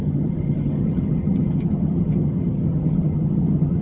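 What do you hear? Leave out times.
Inside the cabin of an Airbus airliner taxiing, its jet engines and cabin air give a steady low drone.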